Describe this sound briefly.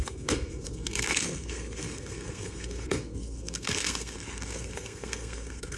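Blocks of reformed gym chalk crunching and crumbling as hands squeeze and break them apart.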